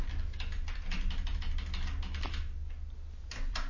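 Computer keyboard typing: a quick run of keystrokes that pauses about two-thirds of the way through, then a couple more keystrokes near the end.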